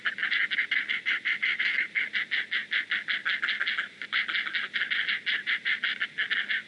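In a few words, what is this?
heron chick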